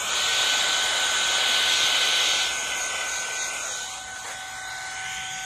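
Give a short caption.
Cordless handheld electric air duster (a mini blower rated to 100,000 RPM) running continuously: a high, steady motor whine over the rush of air from its nozzle.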